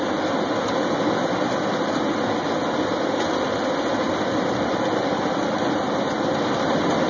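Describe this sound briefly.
Steady road and engine noise heard inside the cabin of a moving car, an even rumbling hiss with no change in level.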